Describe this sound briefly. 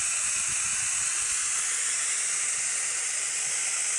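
Steady hiss of air from a Convum SGP-series sponge vacuum gripper while it applies suction and holds its load.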